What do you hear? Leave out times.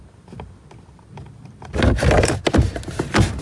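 Hands working on the heater blower resistor pack under a car's dashboard: scattered plastic clicks and knocks from the wiring connector and screws.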